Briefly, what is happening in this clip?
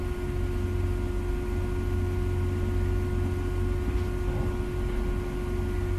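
Steady low background hum with a constant mid-pitched tone over it, and a few faint clicks.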